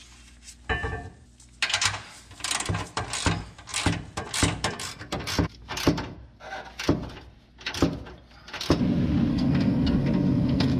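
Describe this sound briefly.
Irregular metal clinks and knocks as a bolt is worked through a plow mounting bracket on the truck frame.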